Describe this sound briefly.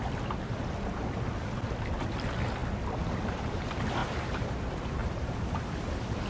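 Steady water-like rushing noise with faint scattered ticks.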